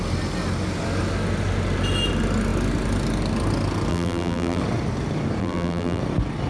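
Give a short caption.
Road traffic noise.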